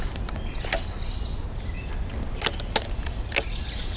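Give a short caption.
Four short sharp clicks and taps as a baitcasting rod and reel and the bait are handled in a plastic kayak.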